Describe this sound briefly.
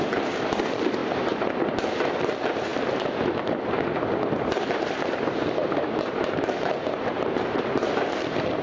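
Many fireworks going off at once, their bangs and pops running together into a dense, continuous crackle with no break.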